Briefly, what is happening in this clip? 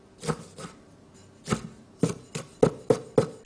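Sharp clicks and knocks.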